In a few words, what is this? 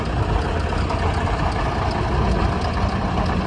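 truck engine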